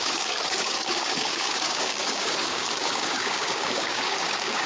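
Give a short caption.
Muddy, rain-swollen mountain stream rushing and splashing over rocks, heard up close as a steady rush of water.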